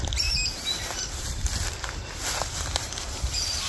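Footsteps rustling through long grass, over a steady low rumble on the phone's microphone.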